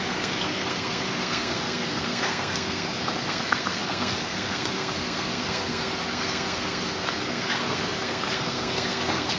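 Fish curry simmering in an aluminium kadai on a gas stove: a steady bubbling hiss with scattered small pops.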